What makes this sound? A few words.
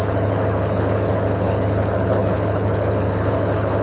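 car engine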